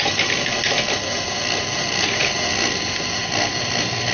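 Model steam locomotive running slowly along the track, its small electric motor and gears whirring, with several sharp clicks in the first second.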